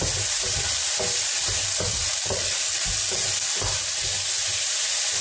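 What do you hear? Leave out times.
Diced bacon and onions sizzling in a nonstick frying pan, with a wooden spatula stirring them and scraping and tapping against the pan again and again.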